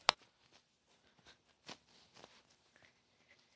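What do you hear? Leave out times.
Nike sneakers stomping on a carpeted floor.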